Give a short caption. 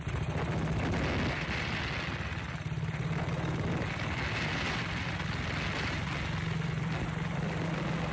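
1952 BSA B31's single-cylinder four-stroke engine running while the motorcycle is ridden on the road, its note easing off and picking up again several times, with a steady rush of wind and road noise over it.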